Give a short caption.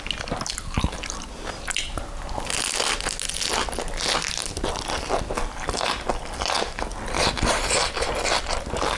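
Close chewing and crunching of crispy fried Vietnamese spring rolls (chả giò) in rice-paper wrappers, rolled in lettuce and herbs: a steady run of small crisp crackles.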